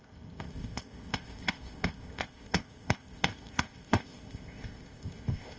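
Hatchet chopping wood: about ten sharp, evenly spaced blows, roughly three a second, that stop about four seconds in, over a low rumble of wind.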